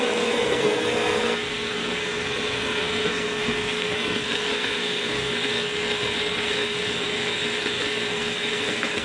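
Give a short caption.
Electric hand mixer beating cake batter in a stainless steel bowl, with a stand mixer whipping meringue alongside: a steady motor whine at one constant pitch.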